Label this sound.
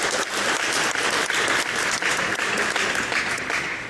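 applause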